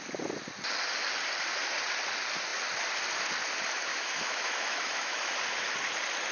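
Shallow, fast-flowing river, the Bystrzyca Dusznicka, rushing and splashing over stones, a steady even hiss. For the first second or so, a loud irregular rumble of wind on the microphone covers it.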